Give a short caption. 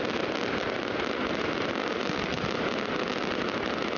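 Fireworks going off in a dense, continuous barrage of crackles and pops.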